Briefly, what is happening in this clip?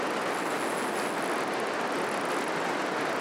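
A river's current rushing steadily over a shallow, rippled run, a constant even rush of water.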